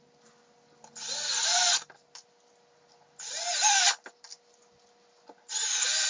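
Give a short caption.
Cordless drill driving screws into pine slats.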